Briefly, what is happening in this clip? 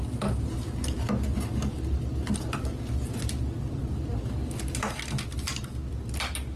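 Light metallic clinks, rattles and clicks from wiring and small metal parts being handled, scattered throughout.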